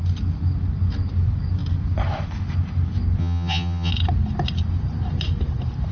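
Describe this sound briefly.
Scattered light metal clicks and taps as a chrome clutch inspection cover and its gasket are handled and held against a Harley-Davidson primary cover.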